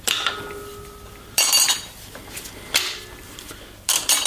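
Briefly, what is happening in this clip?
Flat steel levers clinking and scraping against a diesel injection pump's metal body as they are worked out by hand: scattered sharp metallic clinks, one leaving a short ringing tone, and a run of small quick ticks.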